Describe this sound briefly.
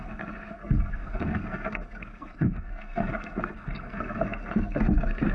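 Kayak being paddled: water washing and lapping along the hull of an inflatable kayak.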